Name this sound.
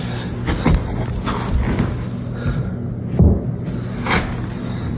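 laminate plank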